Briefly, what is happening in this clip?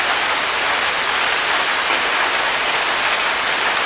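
Steady rainfall: an even hiss of many drops, with an occasional sharper single drop tick.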